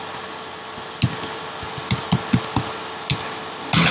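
A password typed on a MacBook keyboard: a quick string of about ten sharp keystroke clicks, then a louder short burst near the end as the entry is confirmed.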